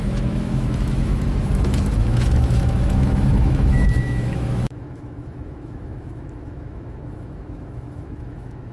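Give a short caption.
Toyota car heard from inside the cabin.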